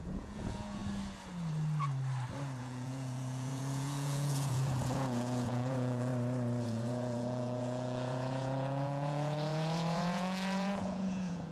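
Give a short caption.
A car's engine runs hard through an autocross course of cones. The note drops early on.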